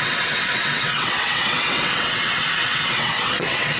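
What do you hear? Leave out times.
Oxy-fuel brazing torch flame hissing steadily while a joint on a refrigerator compressor is silver-brazed.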